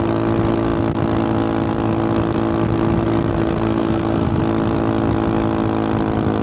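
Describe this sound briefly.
2021 Husqvarna 701 Supermoto's single-cylinder engine with a Wings aftermarket exhaust, cruising under steady throttle, its note holding nearly level with only slight rises and falls. A steady rush of wind and road noise runs underneath.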